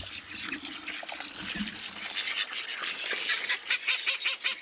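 Ducks calling in a rapid, evenly spaced run of loud quacks, about four to five a second, starting a little past the middle and growing louder. Before that, a steady hiss of a garden hose running.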